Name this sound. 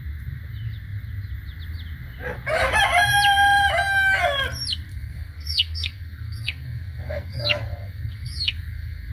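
rooster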